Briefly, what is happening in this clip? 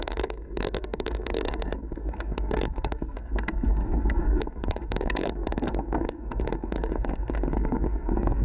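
Mountain bike riding noise picked up by a bike-mounted action camera: wind rumble on the microphone and tyre noise on a dirt trail, with frequent sharp rattles and knocks as the bike runs over bumps.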